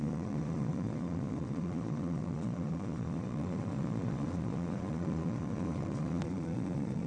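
Steady drone of a surveillance aircraft's engines heard from inside the cabin: an even, loud low rumble that does not change.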